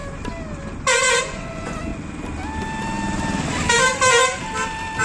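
Vehicle horn honking in short loud blasts over the rumble of a moving bus: once about half a second in, a couple of quick blasts around three and a half seconds in, and once more near the end.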